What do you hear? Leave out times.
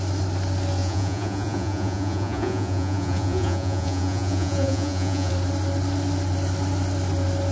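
Hydraulic crawler excavator's diesel engine running steadily under load while it clears brush, with a low, even drone and a few short cracks.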